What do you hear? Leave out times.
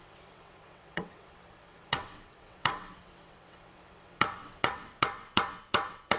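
Ball-peen hammer striking a wood block to drive a wooden wedge into the eye of a lath hammer head, setting it on its new handle. A few separate blows come first.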